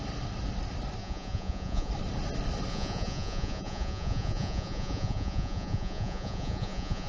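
Steady low rumble of distant engines and traffic across open water, with no single event standing out.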